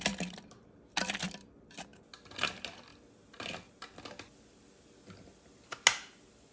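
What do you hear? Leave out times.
Plastic food processor bowl and lid being handled, with scattered clicks and knocks as vegetables are dropped in and the lid clicks shut.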